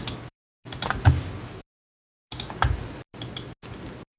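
Several faint, scattered clicks of a computer keyboard and mouse being used, with the sound dropping to dead silence between them.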